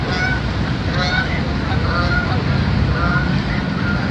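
Canada geese honking, a run of short calls repeating over and over, over a steady low rumble.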